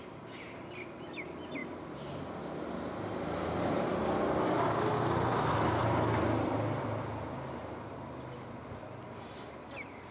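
A motor vehicle passing by on the road, its engine and tyre noise swelling to a peak about five seconds in and then fading away. Birds chirp briefly near the start and again near the end.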